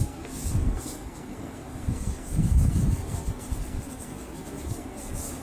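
Blue pastel stick rubbing across drawing paper in quick back-and-forth colouring strokes, about two or three a second, laying in a background. A couple of dull low thuds come near the start and about two and a half seconds in.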